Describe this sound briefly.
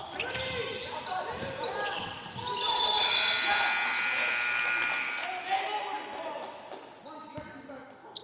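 Shouting voices and a basketball bouncing on the court, echoing in a gymnasium during a game.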